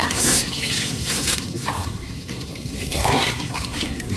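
Shallow pond water splashing and trickling in a few irregular bursts as hands scoop and sort through mud and weed caught in a mesh net.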